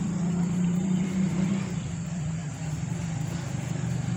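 Low, steady hum of an engine running, its pitch dropping slightly about two seconds in.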